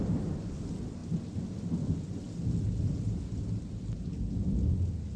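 Thunderstorm sound: a low rolling rumble that swells and fades over a steady rain-like hiss.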